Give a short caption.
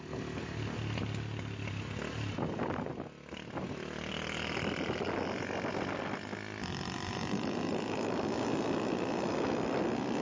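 Small motorcycle being ridden along a road, its engine running under a rush of wind on the microphone.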